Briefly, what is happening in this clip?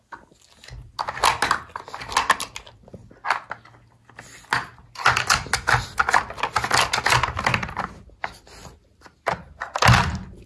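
Dog working a plastic treat puzzle with its nose and paws: bursts of clicking and clattering as the plastic lids and blocks are knocked and flipped.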